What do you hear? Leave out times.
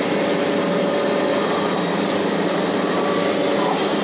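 Hitachi 850LC excavator's diesel engine and hydraulics working under load, heard from inside the cab: a steady drone with a constant whine that swells and eases as the bucket moves.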